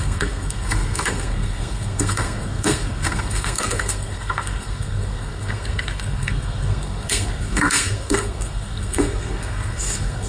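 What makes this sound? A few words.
power drill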